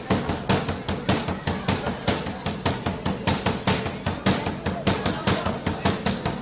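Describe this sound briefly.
Cheer dance drumming.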